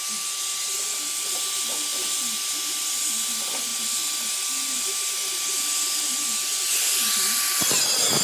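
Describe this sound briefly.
Electric angle grinder cutting rusted sheet steel: a steady high whine while it spins free, broken several times by harsh grinding stretches as the wheel is pressed into the metal, the motor winding back up in pitch each time it is lifted off.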